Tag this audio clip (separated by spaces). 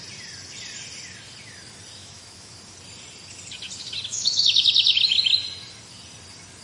ambient birds forest nature